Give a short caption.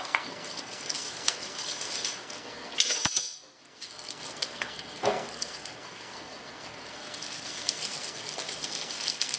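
Metal ladle clinking and scraping against a stainless steel pot while stirring fish pieces frying in oil, over a steady sizzle.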